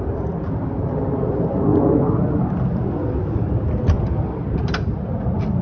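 Steady low rumbling background noise, with two short sharp clicks about four and five seconds in.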